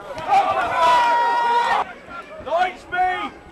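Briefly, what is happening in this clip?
Players and spectators shouting during open rugby play on the pitch.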